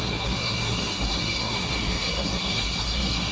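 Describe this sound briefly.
Antonov An-124's four Progress D-18T turbofan engines running at taxi power: a steady low rumble under a high fan whine of several tones.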